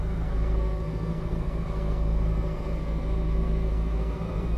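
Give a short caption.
Engines idling steadily in stationary traffic: a Honda CBR400RR's inline-four and a bus idling right alongside, with a deep rumble underneath.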